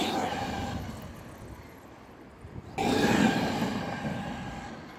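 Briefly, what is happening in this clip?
Traxxas X-Maxx electric RC monster truck's brushless motor whining as it drives and accelerates across grass, in three bursts.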